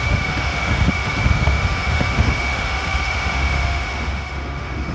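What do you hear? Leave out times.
MAN fire engine's diesel engine running steadily to drive its water pump while hoses are in use.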